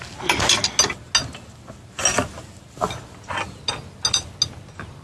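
Irregular metallic clicks and clanks of a wrench working the bolt of a steel pipe clamp, tightening it around a borewell column pipe so it can carry the pipe and pump's weight.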